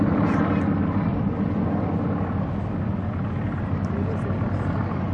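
Several Yak-52s' nine-cylinder radial engines droning together overhead during a formation climb, the sound growing a little fainter after a couple of seconds.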